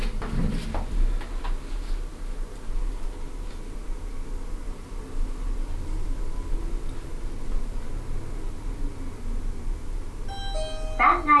yokohama, hotel elevator
Inside the talking hotel elevator. Driving some floors up and down.
international city scapes - social ambiences and topographic field recordings
30 June 2011